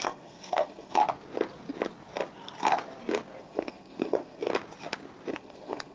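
Close-up crunching and chewing of wet baked-clay chips, pieces of terracotta pot, with a sharp crunch about every half second as the bits are ground between the teeth.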